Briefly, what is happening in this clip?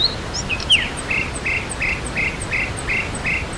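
Waterfall pouring into a shallow pool, a steady rush of water throughout. A bird calls over it.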